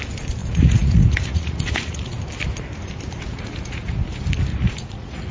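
Light metallic jingling with soft irregular thumps of footsteps while walking.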